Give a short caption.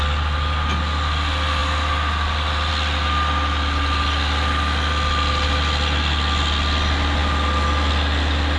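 Case IH Steiger 9380 QuadTrac's 14-litre six-cylinder Cummins diesel running steadily: a deep, continuous drone with a steady whine on top.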